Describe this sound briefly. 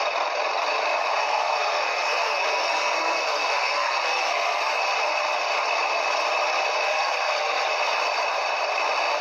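Quad bike (ATV) riding along with its engine running steadily and the machine rattling over the ground.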